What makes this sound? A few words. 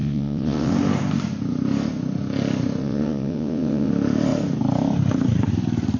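motorcycle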